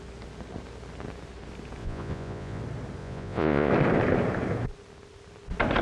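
A sudden loud blast about three and a half seconds in, a rush of noise that dies away over about a second and then cuts off abruptly: an explosion, heard over faint steady hiss.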